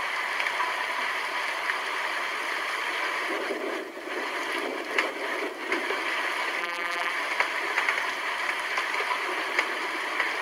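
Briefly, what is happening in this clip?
Steady rain falling, an even hiss dotted with the sharp ticks of single drops; no thunder.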